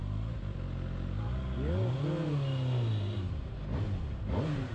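Kawasaki ZX-6R inline-four engine running low at walking pace. About two seconds in it is revved once, the pitch rising and then falling back. A quick, short throttle blip follows near the end.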